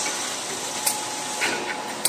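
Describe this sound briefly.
Broom handle production line running: the chain conveyor and its machinery hum steadily while wooden sticks give frequent sharp clicks and knocks, with a faint tone pulsing on and off at a regular pace.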